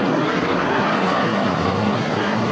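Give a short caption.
Passenger jet engine noise: a steady, unbroken roar with a faint steady hum, swelling and easing slightly a few times.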